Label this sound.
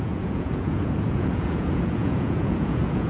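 surf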